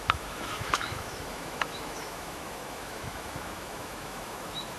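A few short, high, falling bird chirps over a faint steady outdoor hiss, with four sharp clicks in the first two seconds.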